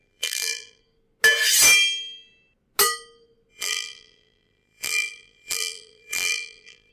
metal coffee cup clangs
me hitting a large metal coffee cup to create some loud clanging noises. this was recorded indoors at my desk.
steel, metallic, hit, impact, cup